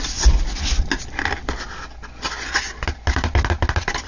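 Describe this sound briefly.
Close-miked hands handling the speaker's packaging and paper manual.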